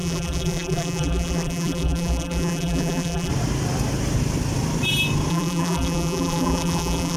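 Street ambience of road traffic and a busy roadside market, with a short high horn toot about four and a half seconds in. The background drops abruptly shortly before the end.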